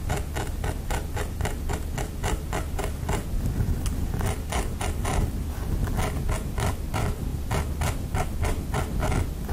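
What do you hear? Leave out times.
Close-miked metal-tipped pick scratching along a scalp parting through hair, a long run of short, quick scrapes picking at dandruff.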